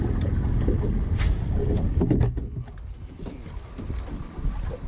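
Wind buffeting the microphone, a heavy low rumble that drops off about halfway through. Just before it eases there is a quick swish and a few sharp clicks from a lure being cast with a spinning rod and reel.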